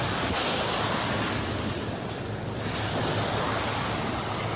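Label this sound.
waves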